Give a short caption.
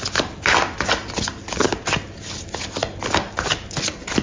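A deck of tarot cards being shuffled by hand.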